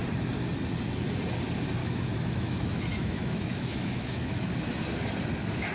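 Freight train cars rolling steadily past over a grade crossing: a continuous rumble of steel wheels on rail, with a few short clicks a little past halfway through.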